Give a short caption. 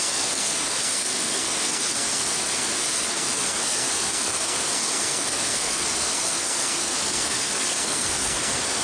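Waterfall plunging into a pool.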